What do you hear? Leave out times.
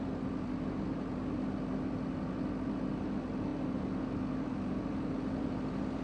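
JCB 3DX backhoe loader's diesel engine running steadily while the backhoe arm digs and lifts buckets of soil.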